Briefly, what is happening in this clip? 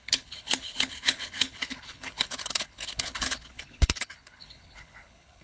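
Screwdriver scraping carbon deposits from inside a two-stroke three-wheeler's silencer pipe, a quick run of metal scrapes and clicks.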